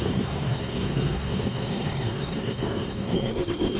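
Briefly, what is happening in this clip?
Crickets chirring at night.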